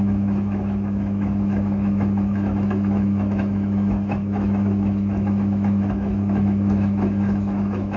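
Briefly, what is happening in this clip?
Midea front-loading washing machine turning its drum during the wash: a steady motor hum with wet clothes tumbling inside.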